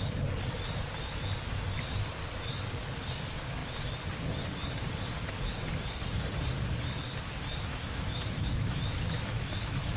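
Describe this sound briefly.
Steady rain with rolling thunder: low rumbles come and go.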